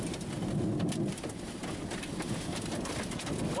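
Heavy rain and wind beating on a car, a loud steady rush with scattered sharp ticks of drops striking the windshield and body, from inside the vehicle.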